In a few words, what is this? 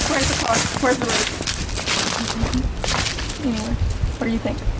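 footsteps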